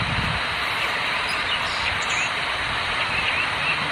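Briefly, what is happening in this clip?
Steady outdoor park ambience: a constant background hiss with faint, scattered bird chirps.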